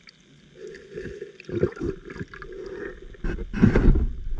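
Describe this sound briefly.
Underwater recording through a camera housing: faint ticks and clicks.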